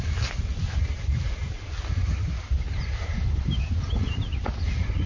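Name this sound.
wind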